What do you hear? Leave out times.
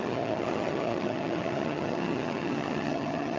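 Yokohama Municipal Subway 3000N electric train running into an underground station: a steady rumble of wheels on rail.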